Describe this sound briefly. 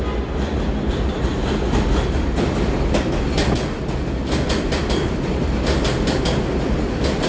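R62 subway train running into a station: a heavy rumble with rapid, irregular wheel clacks over the rail joints.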